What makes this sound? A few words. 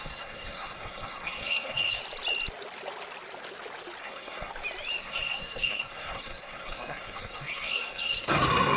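siren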